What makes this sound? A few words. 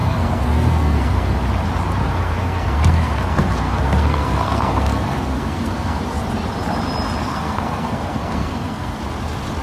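traffic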